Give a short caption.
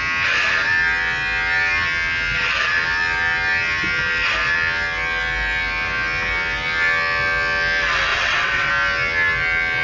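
Corded electric hair clippers running with a steady buzz.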